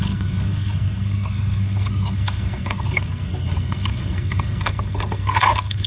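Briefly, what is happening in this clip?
Small screwdriver turning the screws of a DB9 connector plug: scattered light clicks and scrapes of metal on metal and plastic, with a few louder clusters of clicks, over a steady low hum.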